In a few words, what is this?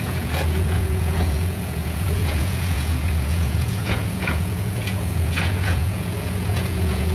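excavator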